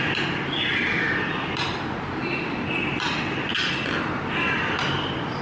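A steel kitchen knife clicking against a ceramic plate as it slices down through set agar-agar jelly pudding: about six sharp clicks, the two loudest close together a little before the middle.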